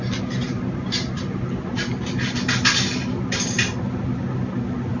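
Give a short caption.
Short scratchy strokes of a paintbrush on a painting surface, about half a dozen.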